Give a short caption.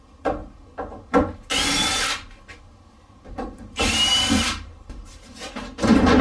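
Cordless drill-driver whirring in several short runs, backing the screws out of a wooden shipping crate, its motor whine rising in pitch. Between the runs come knocks and scrapes of the crate boards being worked loose.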